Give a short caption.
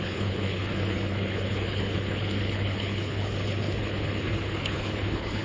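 Wind and road noise on a bicycle-mounted camera while riding.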